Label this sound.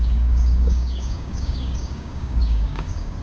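birds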